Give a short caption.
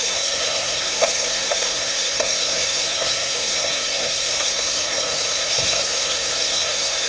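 Steady hiss with a constant electrical hum, and a few faint clicks.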